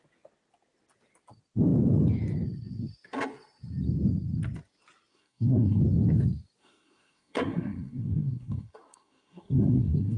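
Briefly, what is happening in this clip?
A person breathing slowly and steadily close to a microphone.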